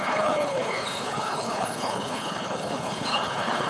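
Many motorcycle and scooter engines running at low speed in a dense crowd, with people's voices calling out over them.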